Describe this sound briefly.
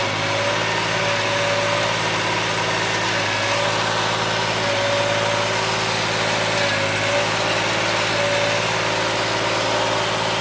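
New Holland 3630 Special Edition tractor's diesel engine, fitted with a modified fuel pump and turbo, running steadily under heavy load as it pulls a cultivator through hard ground. It keeps an even engine note the whole time.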